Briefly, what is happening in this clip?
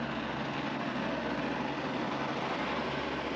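Steady background noise with a faint low hum and no distinct events.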